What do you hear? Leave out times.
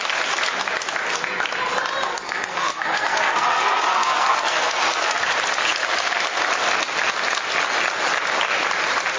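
Audience applauding steadily, with voices whooping and calling out here and there.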